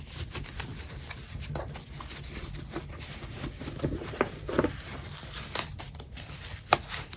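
Rickshaw Bagworks fabric pen roll being rolled up by hand: faint rustling of the fabric with a few soft clicks and taps, the sharpest about six and a half seconds in.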